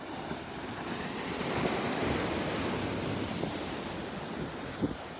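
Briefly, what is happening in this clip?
Ocean surf breaking and washing up the beach, with wind on the microphone.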